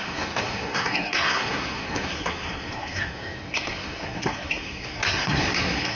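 Badminton rackets hitting shuttlecocks in rallies on several courts, sharp hits scattered throughout with the loudest pair about four and a half seconds in, mixed with short shoe squeaks on the court mats, echoing in a large hall.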